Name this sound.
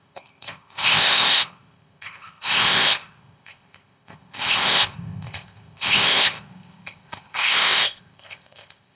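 impact driver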